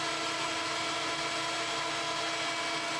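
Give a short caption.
LEM electric meat grinder running under load as beef is pushed down the feed tube and out through the grinding plate. Its motor gives a steady, even hum that holds one pitch throughout.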